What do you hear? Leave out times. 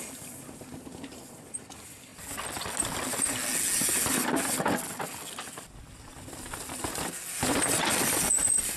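Mountain bikes ridden fast down a loose, dusty dirt trail, passing one after another.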